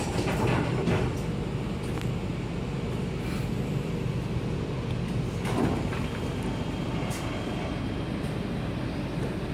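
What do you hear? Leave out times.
Inside a Hong Kong MTR K-train carriage.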